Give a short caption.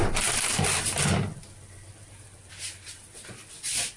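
Metal balloon whisk beating fast against a stainless steel saucepan, a rapid clatter of wire on steel as flour is whisked into a paste for a white sauce.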